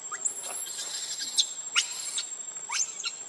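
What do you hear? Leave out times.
A young macaque's short, high-pitched squeals, about nine of them, most sweeping sharply up in pitch.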